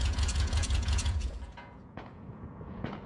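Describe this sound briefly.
Mopar 440 big-block V8 running on a makeshift stand through open headers with a steady, even pulsing beat, on a test run to see whether it runs.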